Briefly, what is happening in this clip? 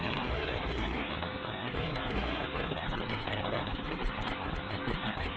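Steady, loud hiss of static from the analog FPV video link's audio channel.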